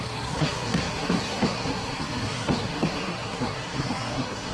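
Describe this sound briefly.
Wheels of narrow-gauge passenger coaches clicking and clacking over rail joints as the train rolls away, the clicks coming in irregular pairs over a rumble.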